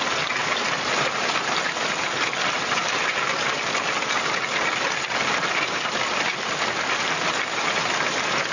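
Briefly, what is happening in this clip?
Heavy downpour on clay-tiled roofs, with rainwater pouring off the eaves in streams: a loud, steady, dense hiss of rain that holds unchanged.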